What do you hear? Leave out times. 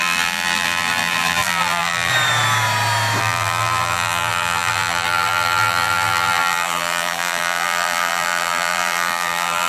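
Handheld heat gun running steadily, its fan motor whining as it blows hot air to shrink heat-shrink tubing over a soldered wire splice.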